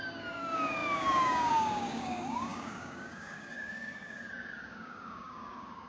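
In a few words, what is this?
fire truck siren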